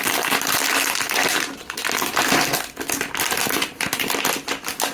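A foil blind-box pouch crinkles and crackles as hands crumple it open and reach inside for the figure. It is loudest for the first two seconds and then comes in shorter spells of rustling.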